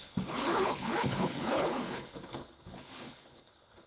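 Zipper of a hard-shell headphone carrying case being pulled open around the case for about two seconds, followed by a few light handling clicks.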